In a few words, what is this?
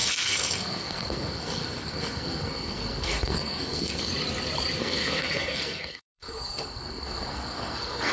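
water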